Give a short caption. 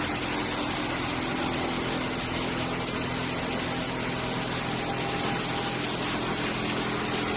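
HDPE pipe shredding and washing line running: a loud, steady hum of electric motors and conveyors, with a few constant tones over a continuous hiss.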